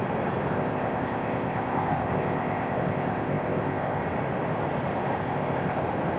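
Distant Union Pacific freight train rolling past, its cars making a steady rumble and rail noise.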